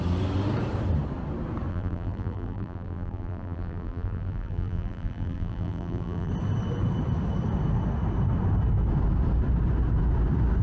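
An electric city tram runs past close by on its street rails and pulls away, with a faint rising whine. Street-traffic rumble grows louder in the last few seconds.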